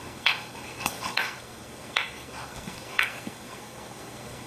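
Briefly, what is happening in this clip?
Two wooden toy blocks knocked together by a baby.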